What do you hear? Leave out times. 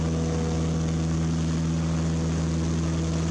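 Cessna 152's four-cylinder Lycoming O-235 engine and propeller running steadily in flight, heard inside the cabin as a constant low drone with a steady hiss.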